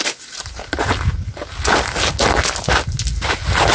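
Footsteps crunching over river gravel and rocks in an irregular walking rhythm, with a low rumble on the microphone from about half a second in.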